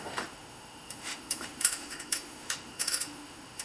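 A string of light, irregular plastic clicks and taps as an HID xenon bulb is handled and seated into a headlight housing.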